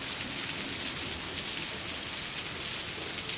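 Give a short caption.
Steady rain, an even hiss that runs unbroken.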